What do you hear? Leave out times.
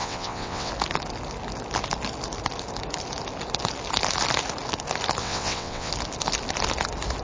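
Strong blizzard wind buffeting the camera microphone: a steady low rumble and rushing noise with many crackles and clicks.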